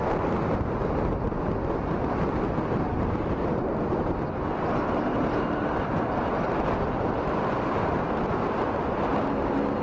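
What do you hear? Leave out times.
Dirt bike engine running while being ridden, loud and continuous.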